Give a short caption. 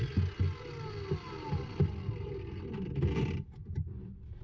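A cordless Makita angle grinder with a cutoff wheel, used at the base of a heavily corroded seacock, runs and winds down with a falling whine.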